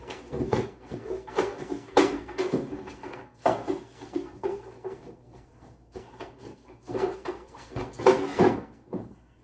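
Things being moved around and handled on top of a wooden wardrobe: irregular knocks, bumps and rustling, with louder knocks about two, three and a half and eight seconds in.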